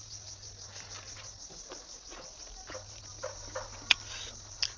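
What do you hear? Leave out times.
Close-miked eating sounds: chewing, wet mouth clicks and lip smacks, and the soft patter of fingers mixing rice on a banana leaf, with two sharper clicks and a low hum underneath.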